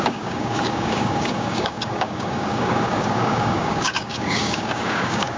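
Injector wiring connectors on a diesel engine being pulled and pried with a flat tool: scattered plastic clicks and scrapes over a steady mechanical drone.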